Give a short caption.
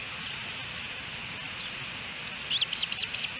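Osprey calling.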